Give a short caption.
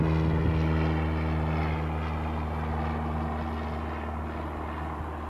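Reims-built Cessna F172P Skyhawk's four-cylinder piston engine and two-blade propeller at takeoff power as it rolls down the runway and climbs out.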